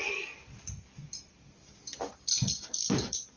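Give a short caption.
Scattered light clicks and knocks of hand tools and wire being handled at a light switch box.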